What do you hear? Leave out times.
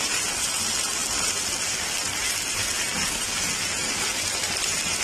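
Mutton liver pieces sizzling in oil in a nonstick frying pan as they are turned with a silicone spatula: a steady, even hiss of frying.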